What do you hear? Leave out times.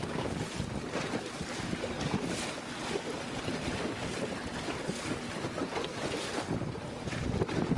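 Wind buffeting the microphone over water rushing and splashing along the side of a moving boat.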